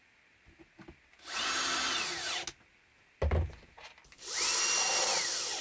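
Cordless drill-driver driving screws to fasten metal angle brackets to a wooden base plate: two short runs, each whining up to speed, holding, then winding down. Brief knocks from handling the brackets and plate fall between and after the runs.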